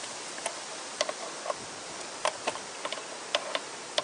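Ratchet with a 10 mm socket loosening a bolt: short sharp clicks at irregular intervals over a steady hiss.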